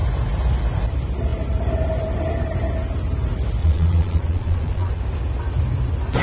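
Insect calling: a loud, high, fast-pulsing buzz that cuts off near the end.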